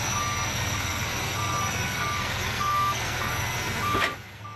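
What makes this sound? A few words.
reverse alarm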